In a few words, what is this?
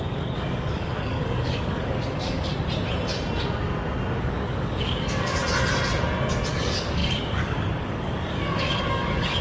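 birds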